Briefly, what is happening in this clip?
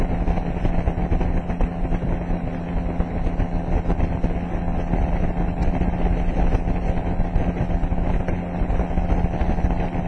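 Scooter engine running steadily at road speed, under heavy wind rumble on the microphone of a camera riding along.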